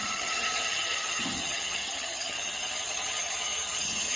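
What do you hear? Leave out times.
Handheld angle grinder running steadily as it cuts, a continuous whine over dense grinding noise.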